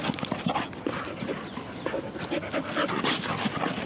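Dog panting, with scattered soft crackles of dry leaf litter underfoot.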